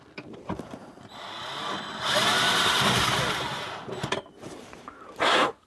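Power drill boring a hole into the closet wall for a rod bracket: it spins up about one and a half seconds in, runs for roughly two and a half seconds with its pitch sliding under load, then stops. A loud short puff of breath follows near the end.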